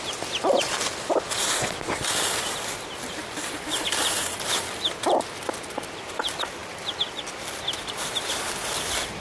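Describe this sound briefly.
A broody hen clucking softly a few times while her newly hatched chicks peep in short high clusters, with scattered rustling of dry leaf litter.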